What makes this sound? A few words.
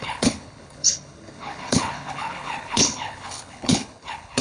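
machete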